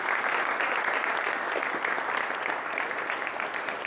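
Group of people applauding: steady, dense clapping.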